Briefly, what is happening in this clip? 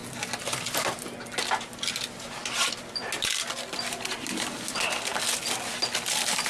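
Topps Finest football card box and its packs being opened and handled: crinkling and tearing of packaging with scattered clicks and taps.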